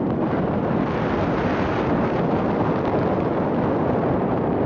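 Loud, steady wind buffeting the microphone.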